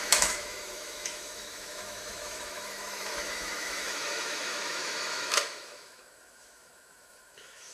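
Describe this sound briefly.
Electric hand mixer with spiral dough hooks kneading a stiff, crumbly dough in a stainless steel bowl: the motor runs steadily, with occasional knocks of the hooks against the bowl.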